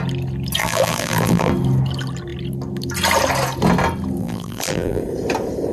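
Water poured from a plastic jug by the cupful into a stainless steel saucepan, in two pours. About four seconds in, a sharp click from the butane camp stove's igniter knob, then the burner's steady gas hiss.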